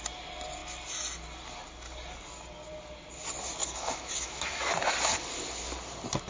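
Handling noise from a small diecast model car on its black plastic display base: light rubbing and scraping, then a few clicks and knocks as the base is set down on a table. The sharpest click comes about five seconds in, with another near the end.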